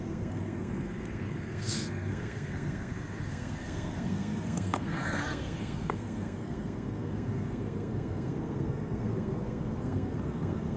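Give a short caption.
Steady road and engine noise of a car driving, heard from inside the cabin, on wet roads.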